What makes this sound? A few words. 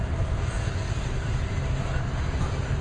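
freight train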